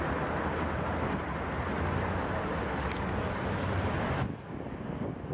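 Street traffic noise with wind rumbling on the microphone; the noise drops off sharply near the end.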